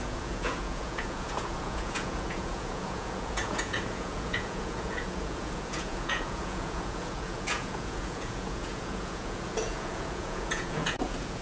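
A metal teaspoon makes light, irregular clicks and clinks against a ceramic teapot as loose tea is spooned in, with the sharpest tap about six seconds in, over a faint steady low hum.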